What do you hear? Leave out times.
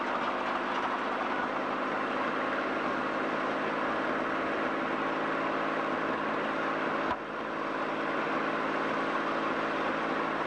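Sawmill machinery running loudly and steadily as boards are sawn off the log carriage.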